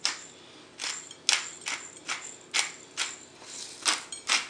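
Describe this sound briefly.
Hand-turned pepper mill grinding peppercorns.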